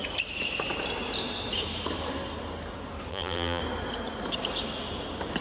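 Tennis rally on a hard court: sharp pops of racquet strikes and ball bounces every second or so, with tennis shoes squeaking on the court near the start and again about three seconds in, over a low crowd murmur.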